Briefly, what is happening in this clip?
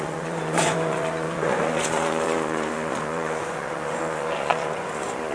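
Church bells ringing in the tower, several overlapping tones at different pitches humming on.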